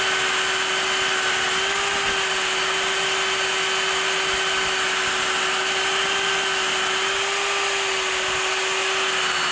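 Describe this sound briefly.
Drill press spinning a polishing wheel, with an old iron's metal shell held against it: a steady motor hum over a constant rushing hiss. The hum dips briefly in pitch a few times.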